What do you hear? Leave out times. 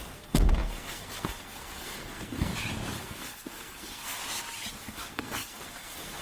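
Rustling of a nylon down sleeping bag and shuffling of a body settling into it inside a small car's cabin, with irregular bumps and knocks against the seats.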